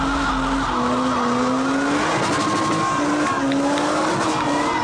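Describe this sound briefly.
A modified car's engine held high in the revs, its pitch wavering up and down, over the squeal of spinning tyres as the car is driven hard out of the meet.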